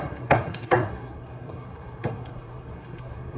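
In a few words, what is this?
hammer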